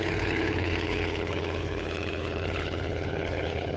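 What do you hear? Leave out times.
The twin radial engines and propellers of an Avro Anson T21 drone steadily as it flies low on its approach to land.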